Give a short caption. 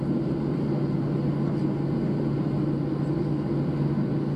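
Jet airliner cabin noise while taxiing: the engines running at low taxi power make a steady drone with a low hum.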